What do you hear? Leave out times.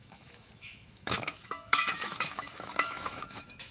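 Steel spatula clinking and scraping against a stainless-steel bowl as fried goja pastries are added to sugar syrup and turned.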